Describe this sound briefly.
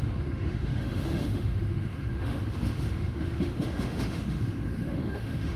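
Double-stack intermodal container cars rolling past at speed: a steady, loud rumble of steel wheels on rail, with a few sharper clanks along the way.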